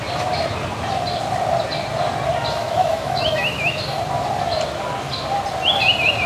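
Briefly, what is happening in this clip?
Small birds calling in the trees.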